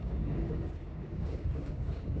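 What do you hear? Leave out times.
Cabin running noise of a Taiwan Railways EMU900 electric multiple unit at speed: a steady low rumble of wheels on rail.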